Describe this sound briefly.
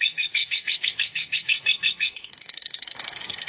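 Fischer's lovebird ngekek.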